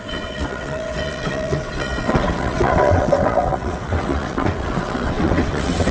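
Steam locomotive passing close by: its bell strikes about once a second at first, then the engine, tender and coaches clatter over the rail joints as they go past, loudest about three seconds in, with a hiss near the end.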